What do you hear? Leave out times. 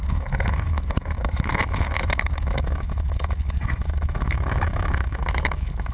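Honda Rincon 680 ATV's single-cylinder engine running steadily as the quad rides over a rough gravel trail, a continuous low rumble. Tyres crunch on the gravel and the machine jolts on bumps, adding frequent short knocks.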